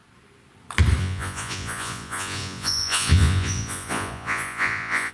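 Table tennis rally: the ball clicking sharply off bats and table in quick succession, with a couple of low thuds and a few short high squeaks. It starts about half a second in and stops about half a second before the end.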